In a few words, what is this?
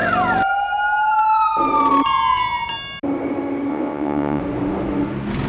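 siren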